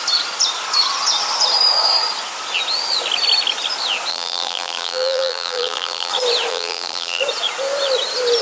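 Songbirds twittering in high-pitched phrases, faint and continuous. From about halfway through, a dove coos a series of short low notes.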